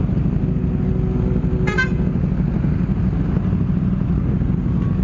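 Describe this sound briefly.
Steady wind rush on an action camera's microphone, with motorcycle engine noise underneath, while riding at road speed.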